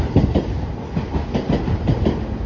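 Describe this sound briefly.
JR East E233 series electric train pulling out of a station. Its traction motors whine, rising in pitch as it gathers speed, and a growing run of wheel clacks over the rail joints plays over a low rumble as the cars pass.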